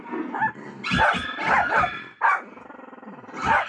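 Dogs barking in several short bursts: a pet dog barking back at dogs barking on a television.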